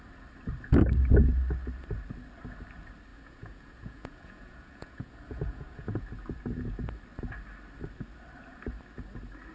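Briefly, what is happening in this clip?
Underwater recording of scuba divers' exhaled breath bubbling out of their regulators in loud, rumbling bursts over a steady low hum.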